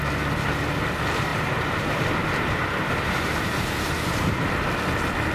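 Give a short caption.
Steady road noise of a moving car on a slushy road.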